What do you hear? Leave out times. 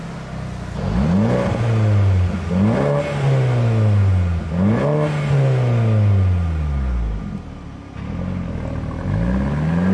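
Mercedes-Benz W177 A250's turbocharged 2.0-litre four-cylinder through a Fi Exhaust valvetronic catback, revved in repeated blips.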